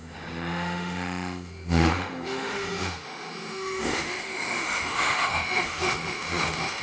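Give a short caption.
OMPHOBBY M4 MAX electric RC helicopter in flight: a motor whine and rotor blade noise that rise and fall in pitch as the rotor is loaded through manoeuvres.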